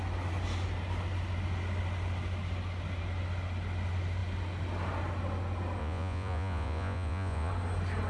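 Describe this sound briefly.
VIA Rail F40PH diesel locomotive running steadily beside the platform, a constant low engine hum.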